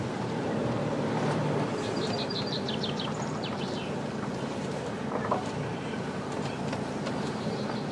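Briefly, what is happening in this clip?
Motorhome engine running at low speed, heard from inside the cab, with a steady drone and small cabin rattles as it creeps along a rough gravel track.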